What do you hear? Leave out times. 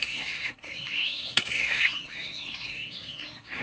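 Metal utensil clinking and scraping in a cooking pot.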